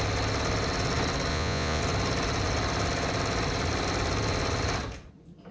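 Pfaff Creative 4.5 electric sewing machine stitching a seam at steady speed, a rapid needle clatter over a steady motor whine, that stops suddenly about four and a half seconds in.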